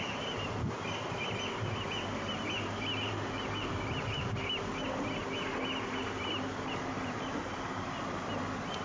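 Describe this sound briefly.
A bird calling.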